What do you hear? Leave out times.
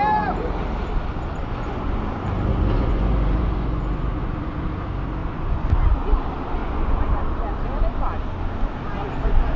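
Cars accelerating past, engines revving.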